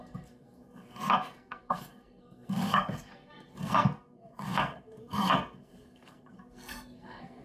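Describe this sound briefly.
Kitchen knife chopping ginger root on a bamboo cutting board.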